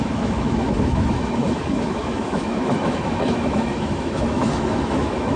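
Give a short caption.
Indian Railways passenger train running along the track, heard from the side of a moving coach: a steady rumble of wheels on rail with occasional faint clicks.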